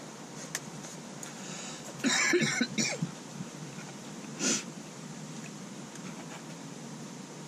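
A person coughing several times in a quick burst, followed by one shorter cough or exhale, with a couple of faint clicks before it.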